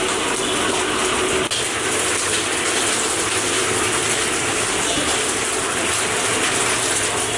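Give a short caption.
Steady noise of a street-food kitchen: a gas burner running under a pot of boiling water.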